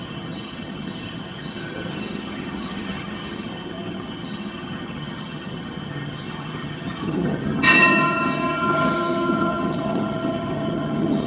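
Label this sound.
bell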